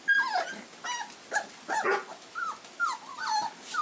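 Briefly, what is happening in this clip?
Three-week-old Standard Poodle puppies whimpering and squeaking: many short, high, falling cries.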